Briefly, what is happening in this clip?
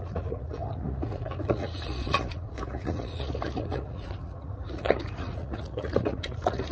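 A horse and a person biting into and chewing apples: irregular wet crunching and crackling.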